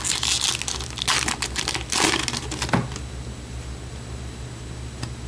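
Foil wrapper of a baseball card pack being torn open and crinkled by hand: a run of crackling and ripping for about three and a half seconds, with two louder rips about halfway through.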